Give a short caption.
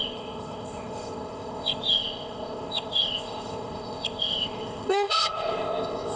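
Class 66 diesel locomotive sounding its horn.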